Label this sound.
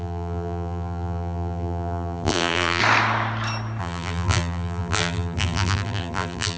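rifle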